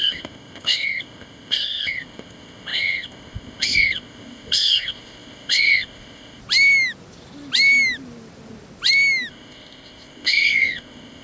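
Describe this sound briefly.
A very young tabby kitten mewing over and over.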